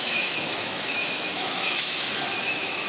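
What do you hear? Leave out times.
630-ton servo-hydraulic press running, heard as a loud, steady machinery noise.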